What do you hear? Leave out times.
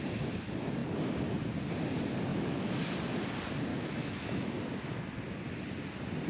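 Waves breaking and washing on a shingle beach, rising and falling, with wind buffeting the microphone.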